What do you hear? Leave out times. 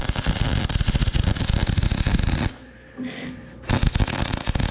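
JEGS solid-wire MIG welder arc crackling steadily as steel is welded.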